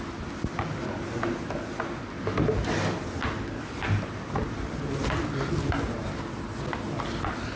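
A cloth duster rubbing across a whiteboard as it is wiped clean, with scattered sharp clicks and taps.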